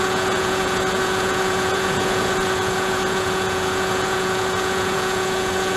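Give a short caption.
RC model aircraft's motor and propeller droning steadily in flight, heard from the aircraft's onboard camera with rushing air noise.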